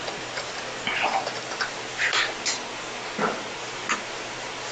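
A few isolated computer keyboard and mouse clicks, faint and spaced apart, the loudest about two and a half seconds in.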